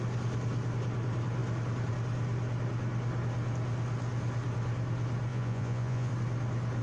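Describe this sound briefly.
Ship's engine running with a steady low hum that does not change.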